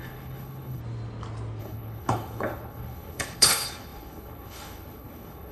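A spoon and small bowls being handled on a countertop: a few scattered clinks and clicks, the loudest nearly three and a half seconds in. A faint low hum runs under the first half.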